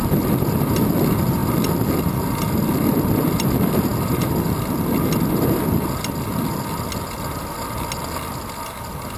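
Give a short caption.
Low rumble of wind buffeting a handlebar-mounted GoPro Hero 2 and the bicycle's tyres rolling on asphalt while riding.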